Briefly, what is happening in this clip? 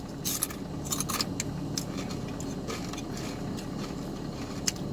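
Kettle chips being bitten and chewed close to the microphone.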